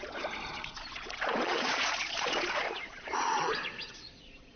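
Water splashing and trickling, with a louder rush about one and a half seconds in and a short splash about three and a half seconds in.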